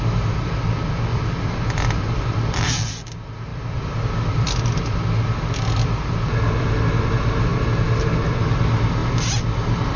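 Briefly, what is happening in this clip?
Nylon zip ties being handled and cinched around hydraulic steering hoses: short, sharp zips and clicks scattered through, over a steady low machine hum.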